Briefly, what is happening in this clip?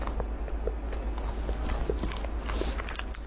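A small chocolate bar's crinkly plastic wrapper being torn open and peeled off by hand.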